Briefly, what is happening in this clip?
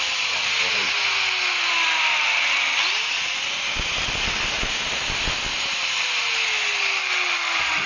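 Stanley STGS8100 850 W 4-inch angle grinder running free with no load, with a loud high motor whine.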